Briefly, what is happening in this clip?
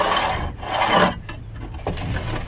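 Scratchy scraping strokes of a pencil and an aluminium spirit level rubbing along a rough sawn wooden board while a straight line is marked, several in a row.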